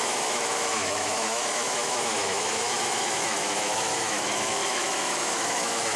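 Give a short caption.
1958 Little Wonder hedge trimmer's 1 hp O&R two-stroke engine running while cutting a hedge.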